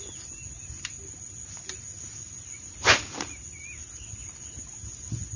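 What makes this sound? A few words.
fishing rod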